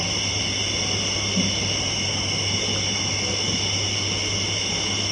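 Steady high-pitched chirring of insects over a steady low hum, with two faint short low sounds, one near the start and one about one and a half seconds in.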